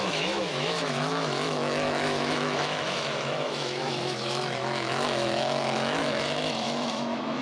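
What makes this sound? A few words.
race boat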